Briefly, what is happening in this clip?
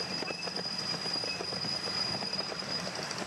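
Miniature railway passenger carriages running over the track: a steady rumble and rattle of wheels on the rails.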